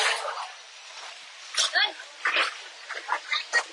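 Background voices of people at a busy fish market: short calls and chatter, with a brief burst of noise at the start.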